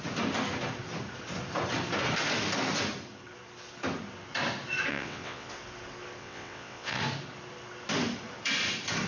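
Sheet steel of an early-model Ford pickup's inner wheel well being banged and worked loose by hand, its spot welds drilled out: a dense run of metallic bangs and scraping for about three seconds, then a handful of separate sharp knocks.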